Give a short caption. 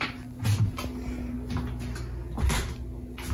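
Scattered light knocks and clicks from someone walking through rooms and handling things.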